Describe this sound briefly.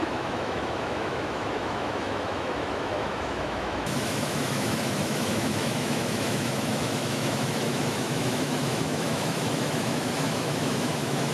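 Steady rush of flowing water.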